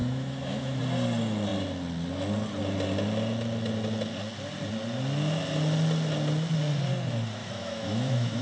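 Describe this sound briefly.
Off-road 4x4 engine revving hard over and over, its pitch swinging up and down repeatedly as the vehicle strains to drive through deep mud.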